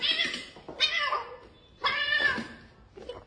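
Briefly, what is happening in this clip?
Tabby kitten meowing repeatedly, about five short calls in quick succession, each one bending up and down in pitch.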